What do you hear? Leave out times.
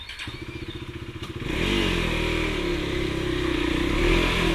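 KTM 390's single-cylinder engine.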